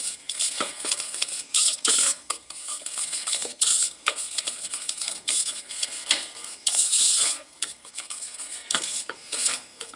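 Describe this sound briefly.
Wire whisk stirring grated cheese into a thick white sauce in a stainless steel saucepan, its wires scraping and clinking against the pan in uneven strokes.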